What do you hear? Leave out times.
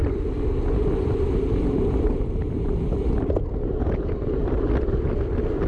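Steady wind rushing over the microphone of a camera riding on a moving racing bicycle: a loud, even rumble with a couple of brief swells of hiss.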